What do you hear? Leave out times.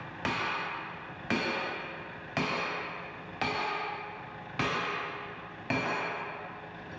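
Heavy hammer blows on a seized steel pin in a bulldozer blade, being driven out.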